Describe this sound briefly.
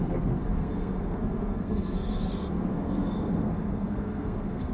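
Steady road and engine noise heard inside a moving car's cabin.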